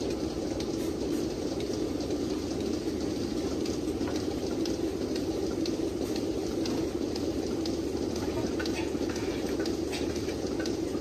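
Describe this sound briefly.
Milking parlour machinery running steadily: a low hum with hiss from the vacuum system and milking clusters, with scattered light clicks.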